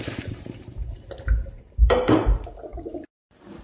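Hot pasta water and spaghetti poured from a pot into a plastic colander in a sink, water rushing and draining. A few louder thumps come around two seconds in, and the sound cuts off abruptly just after three seconds.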